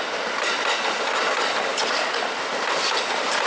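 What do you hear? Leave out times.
A Kintetsu electric train running through the station's pointwork, its wheels clacking steadily over the rail joints and turnouts.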